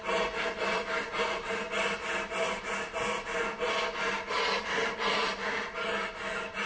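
Conch shell horn blown with breathy, airy pulses about four times a second, over a faint low held tone.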